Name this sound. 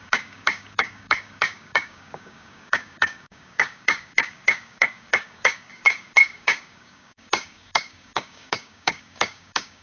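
wood chopping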